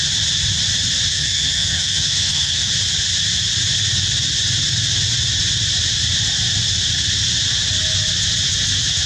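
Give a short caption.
Steady, high-pitched chorus of insects droning without a break, with a faint low rumble beneath.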